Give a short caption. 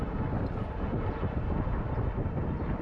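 Steady wind rush on the microphone and road noise from a moving bicycle, with a faint steady hum underneath.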